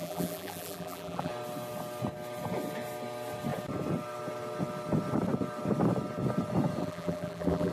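Screws being twisted into a wooden board with locking pliers: uneven creaks and clicks that come thickest and loudest in the last few seconds. A steady mechanical drone runs underneath.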